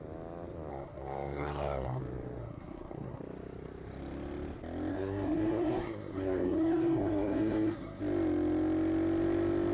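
Monkey bike's small single-cylinder engine ticking over at low revs, with a short rev about one and a half seconds in. From about four and a half seconds in it pulls hard at high revs, the revs dropping briefly twice as it shifts up through the gears.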